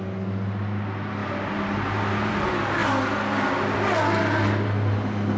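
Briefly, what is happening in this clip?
Porsche 992 GT3 R's naturally aspirated 4.2-litre flat-six race engine idling.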